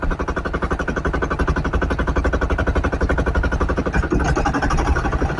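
Outrigger fishing boat's engine running steadily with an even, rapid pulse while under way, with a sharp knock and a brief voice-like sound about four seconds in.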